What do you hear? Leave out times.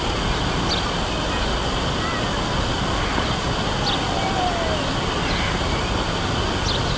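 Outdoor town ambience: a steady background rumble with short, high bird chirps scattered throughout and a few brief, somewhat lower calls.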